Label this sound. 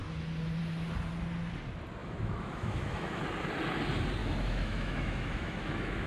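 streetcar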